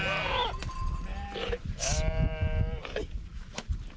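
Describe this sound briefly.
A flock of sheep bleating, several calls following one another with shaky, wavering pitch over a steady low rumble.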